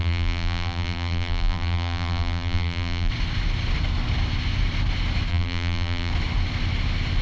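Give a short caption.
Motorcycle riding at motorway speed, heard from a GoPro mounted on the bike: a steady roar of wind and road noise with the engine running underneath.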